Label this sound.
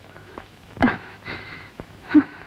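woman crying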